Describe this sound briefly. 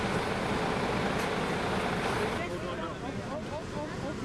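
Fire trucks' diesel engines running as they move along the road.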